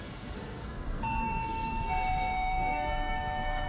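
Railway station public-address chime: three descending notes struck about a second apart, each ringing on under the next, heralding a platform announcement. A steady low rumble of the platform and train lies beneath.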